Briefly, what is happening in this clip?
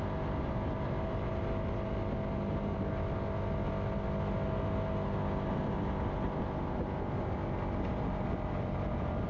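Honda FourTrax Foreman ATV's single-cylinder engine running steadily at cruising speed, its note drifting only slightly up and down, with tyre and wind noise underneath.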